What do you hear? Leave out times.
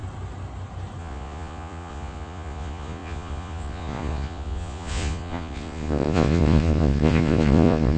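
A caboose rolling along the track behind a 65-ton Vulcan diesel locomotive: a steady low engine drone mixed with the rumble of the wheels.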